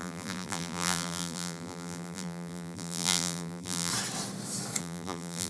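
Bone folder drawn along the scored fold lines of a designer-paper box blank, creasing the folds, with the paper rustling as it is bent: a series of faint, separate papery scrapes.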